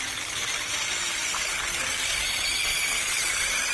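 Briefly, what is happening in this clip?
Small RC truck's electric motor and plastic gearbox whining steadily as it drives along a gravel path, the pitch drifting up and down with speed.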